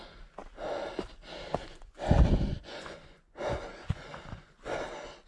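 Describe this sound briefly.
A runner's heavy breathing close to a head-mounted camera, with running footfalls and a few heavier thuds.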